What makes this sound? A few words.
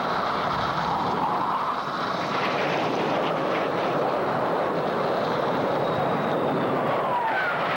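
skateboard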